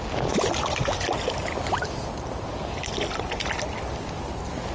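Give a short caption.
Water splashing and sloshing in scattered bursts as a hooked roach is drawn in and landed at the river's edge.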